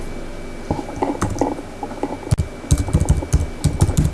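Computer keyboard typing: a quiet, irregular run of keystrokes starting about a second in.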